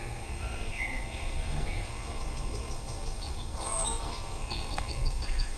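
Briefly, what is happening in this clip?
Several small forest songbirds singing at once: overlapping chirps, trills and short phrases throughout. Under them runs a steady low rumble.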